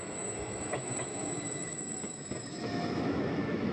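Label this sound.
tram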